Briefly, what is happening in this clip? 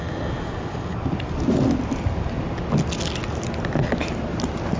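Low steady outdoor hum with a few scattered soft knocks and sharp clicks.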